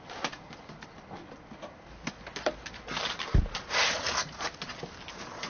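Scattered clicks and knocks of gear being handled in the bare metal cargo area of a van, with a dull thump about three seconds in as someone climbs onto the floor, followed by a brief rustle.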